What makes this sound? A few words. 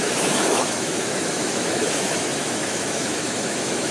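river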